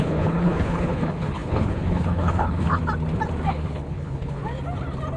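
Maruti Suzuki Gypsy's four-cylinder petrol engine running steadily at low speed on a dirt track, heard from inside the cabin. A few faint short calls sound over it about halfway through.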